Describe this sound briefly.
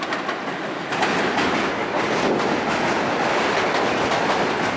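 New York City subway train running on the Culver Line, its wheels clattering over the rail joints.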